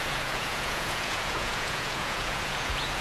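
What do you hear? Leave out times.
Steady monsoon rain falling on forest-floor leaf litter, with a faint tick or two.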